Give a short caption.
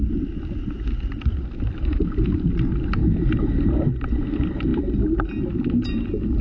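Muffled low rumble of moving water picked up underwater by a GoPro sealed in its waterproof housing, with faint scattered clicks over it.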